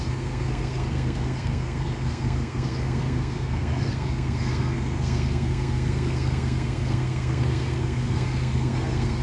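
A steady low mechanical hum, like an engine or motor running without change, with wind rustling through leafy trees.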